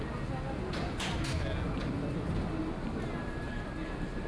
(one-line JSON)
{"title": "中正區黎明里, Taipei City - To MRT station", "date": "2014-04-03 13:57:00", "description": "Walking To MRT station, Traffic Sound, The crowd", "latitude": "25.05", "longitude": "121.52", "altitude": "22", "timezone": "Asia/Taipei"}